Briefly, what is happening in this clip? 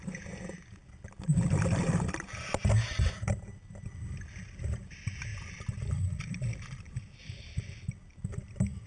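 Scuba diver breathing through a regulator, heard underwater.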